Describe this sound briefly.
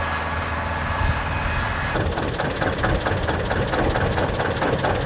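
Diesel engine of a crawler-mounted grab loader running steadily as it loads peat sods onto field-railway wagons.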